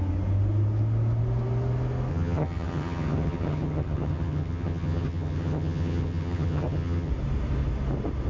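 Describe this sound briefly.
A 1966 Chevrolet pickup truck driving along, heard from its open bed.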